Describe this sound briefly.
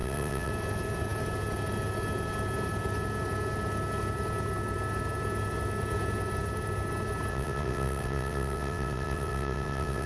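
Tour helicopter in flight, heard from inside the cabin: a steady rapid low rotor beat with a constant high whine over it.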